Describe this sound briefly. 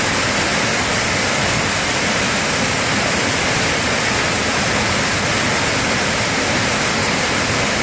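Sol Duc waterfall plunging into a narrow rock gorge: a steady, unbroken rush of falling water.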